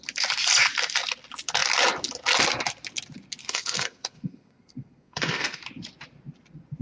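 Hockey trading cards being shuffled and flipped through by hand: several short bursts of papery rustling and sliding, with small clicks of card edges in between.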